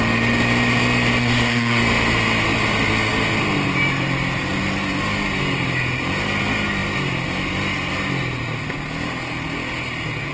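Quad bike engine running as it rides along the sand: its note drops sharply at the start, then wanders up and down and slowly fades, over a steady hiss.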